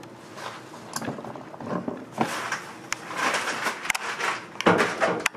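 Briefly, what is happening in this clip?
Kitchen handling noises.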